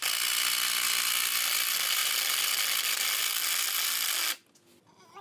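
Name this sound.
impact driver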